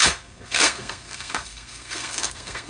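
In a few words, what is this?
plastic wrap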